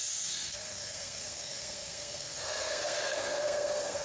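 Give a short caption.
Vacuum suction through a thin nozzle drawing loosened carbon and cleaning foam out of an engine's intake port. It makes a loud steady hissing rush with a steady whistle-like tone through most of it and several brief louder surges.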